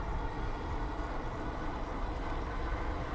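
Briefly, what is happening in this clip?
Steady whine that slowly rises in pitch over heavy wind rumble, the running noise of a fast ride.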